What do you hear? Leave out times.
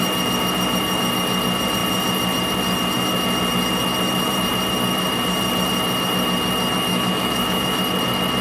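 Metal lathe running steadily, a boring bar set in the bore of the spinning bullet mold.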